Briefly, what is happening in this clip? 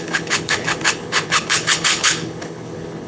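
Quick, repeated scratching strokes of a sculpting tool's tip brushed across fabric as it sweeps fabric-marker dye out from the centre of a fabric flower.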